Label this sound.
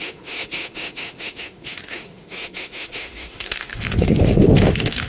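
spray can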